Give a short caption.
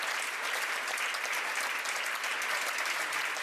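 Large theatre audience applauding steadily: a dense, even clatter of many hands clapping.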